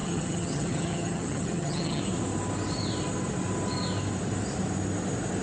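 Outdoor ambience: a steady high insect drone, with a bird giving several short falling calls in the middle, over a low steady hum.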